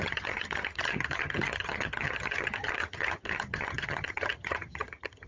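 Audience applauding: a dense patter of claps that thins out near the end.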